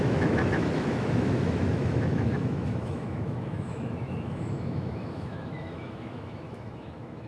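Outdoor ambience: a steady low rumble of noise with a few faint high bird chirps, fading out gradually.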